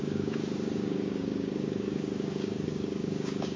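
Steady low drone of an engine running, unchanging throughout, with a few faint clicks over it.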